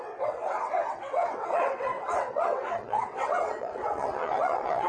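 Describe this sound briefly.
Many shelter dogs barking and yipping at once in a dense, unbroken chorus, with drawn-out howls sliding in pitch mixed in.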